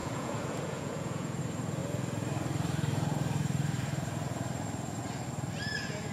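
Low engine rumble of a passing motor vehicle, swelling about halfway through and then fading. Near the end come a few short, high, gliding calls from an unseen animal.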